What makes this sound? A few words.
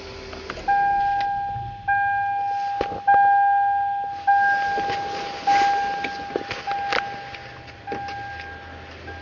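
car chime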